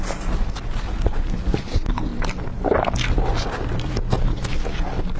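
A soft, cream-filled pork floss bread roll being torn and squeezed apart by hands in thin plastic gloves, close to the microphone: irregular rustling, crackling and squishing.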